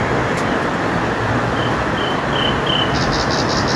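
Insects chirping over a steady low hiss: a few short high chirps, then a rapid pulsed trill near the end.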